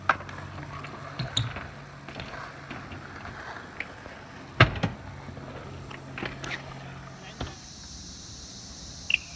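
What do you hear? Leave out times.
BMX bike riding on concrete: tyres rolling with a steady low hum, broken by many sharp knocks and clacks of landings and the bike striking the ground and obstacles.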